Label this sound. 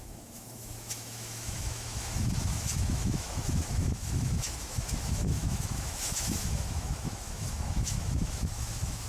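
plastic bag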